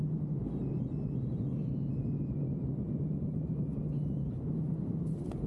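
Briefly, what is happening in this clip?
Strong wind rushing over the microphone of a paraglider in flight into a headwind: a loud, steady low rush, with faint wavering high tones above it.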